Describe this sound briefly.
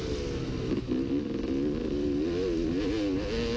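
2002 Honda CR250R single-cylinder two-stroke motocross engine, ridden hard around a dirt track. The revs climb and fall over and over through the gears.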